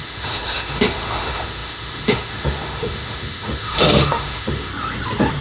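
Hand-cranked tomato strainer at work, with tomatoes pushed down into its plastic hopper with a plunger and pressed through the screen. It gives scattered small clicks and knocks, with one louder thump about four seconds in.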